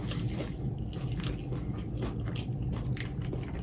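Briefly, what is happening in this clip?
A person chewing crunchy fried hot Cheeto-crusted food: a run of small, irregular crunches.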